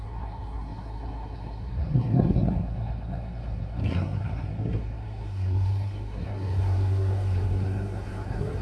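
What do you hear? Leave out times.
Bobcat 751 skid steer's diesel engine running steadily while it pushes snow with its bucket.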